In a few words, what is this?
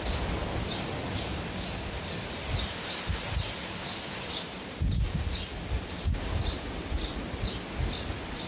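animal chirps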